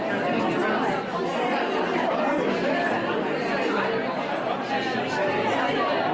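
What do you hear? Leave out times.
Indistinct chatter of many people talking at once in a gallery room, no single voice standing out.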